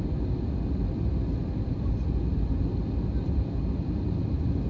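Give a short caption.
Steady cabin noise inside an Airbus A320-214 on descent: a low rumble of airflow and its CFM56 turbofan engines, heard from a seat beside the wing.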